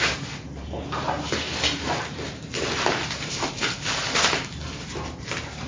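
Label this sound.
plastic packaging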